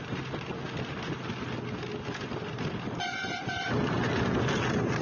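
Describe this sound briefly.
Express bus on the move: steady engine hum and road noise.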